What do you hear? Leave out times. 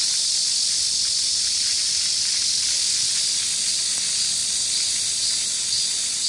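A chorus of summer cicadas buzzing in a loud, steady, high-pitched shrill.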